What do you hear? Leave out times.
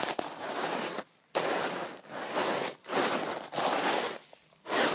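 Snow shovel scooping and scraping through snow.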